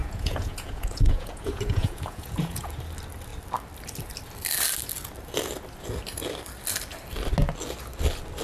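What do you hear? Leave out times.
Two people eating rice and kidney-bean curry by hand, close to the microphone.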